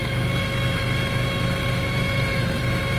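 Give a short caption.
Tracked 2005 Argo 6x6 running steadily while driving across snow. Its engine's rumble carries a steady whine above it.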